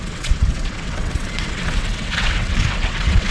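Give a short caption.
Bicycle riding over rough concrete and dirt road: tyre rumble and wind buffeting the microphone, with scattered clicks and rattles from bumps.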